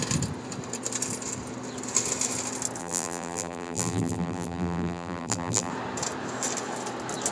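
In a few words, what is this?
coins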